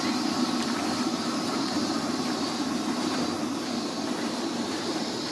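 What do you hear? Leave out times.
Steady low background rumble with a faint steady hum; no distinct event stands out.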